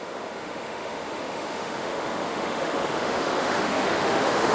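Ocean surf washing in: a steady rush of noise that swells gradually louder.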